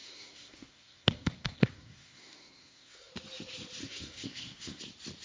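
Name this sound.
rubbing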